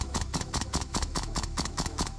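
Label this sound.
airsoft rifle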